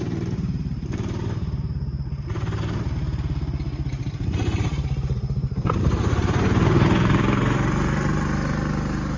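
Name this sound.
utility cart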